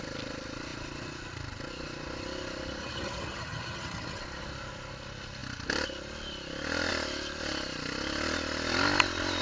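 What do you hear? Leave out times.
Honda CRF230 dirt bike's single-cylinder four-stroke engine running while riding a rough trail, with occasional knocks from the bike over the ground.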